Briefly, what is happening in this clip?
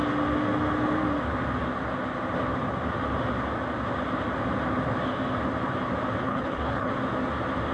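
Bajaj Pulsar NS 200's single-cylinder engine accelerating hard through the gears.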